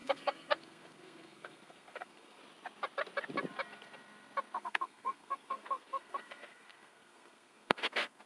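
Chickens clucking in short, soft, repeated notes, with a run of about three or four clucks a second in the middle. A dull thump comes about three and a half seconds in, and a sharp click near the end.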